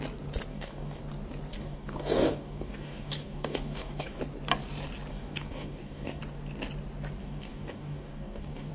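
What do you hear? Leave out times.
Close-miked mukbang eating of asinan sayur: wet chewing and crunching of pickled cucumber and cabbage, with small clicks of the wooden spoon and fork.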